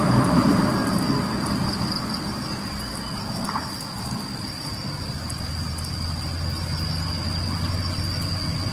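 Insects trilling in one steady high-pitched tone. A passing vehicle fades away at the start, and a low engine hum comes in about halfway through.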